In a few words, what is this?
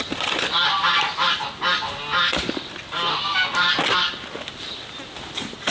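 goose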